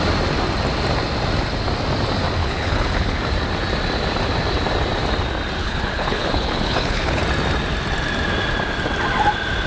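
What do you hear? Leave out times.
Boeing Stearman biplane's radial engine and the rush of wind in the open cockpit during final approach and landing.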